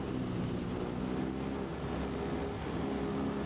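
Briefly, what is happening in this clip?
Rotax 912 flat-four aircraft engine and propeller at high power on a static run-up near 5,000 RPM, heard from inside the cabin. The engine note wavers and shifts unsteadily rather than holding a clean pitch, the top-end stumble that the owners liken to losing spark on some cylinders.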